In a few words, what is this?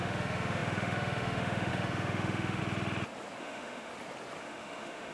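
water pump engine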